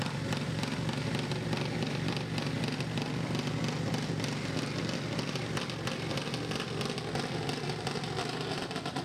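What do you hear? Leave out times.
Supertwin Top Fuel drag bike's engine idling with a fast, even pulse.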